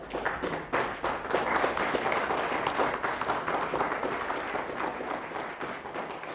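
Audience applauding, many hands clapping together, dying down toward the end.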